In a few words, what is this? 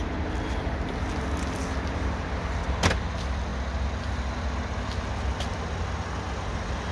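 car engine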